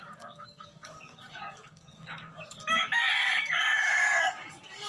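A rooster crows once, loudly, about three seconds in. The crow lasts about a second and a half, in two parts. Chickens cluck softly around it.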